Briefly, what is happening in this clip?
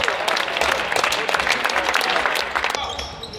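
Futsal ball being kicked and bouncing on a hard sports-hall floor.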